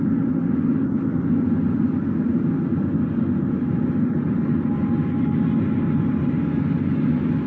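A car driving: steady low rumble of road and engine noise, unchanging throughout, with a faint steady hum on top.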